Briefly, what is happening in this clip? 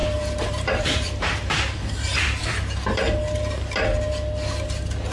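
A utensil stirring and scraping in a metal pot of rice and milk.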